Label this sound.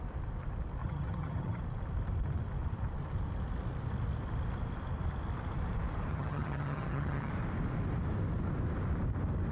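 vehicle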